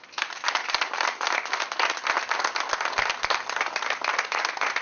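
A small crowd applauding: many hands clapping at once, starting about half a second in.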